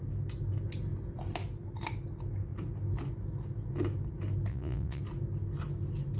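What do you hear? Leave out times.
Raw carrot stick bitten and chewed close to the microphone, with many crisp, sharp crunches, over a steady low hum.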